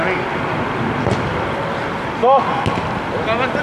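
A football kicked twice on an artificial-turf pitch, two sharp thuds a little over a second in and near three seconds. A short loud shout from a player just before the second kick is the loudest sound, with other players' brief calls near the end.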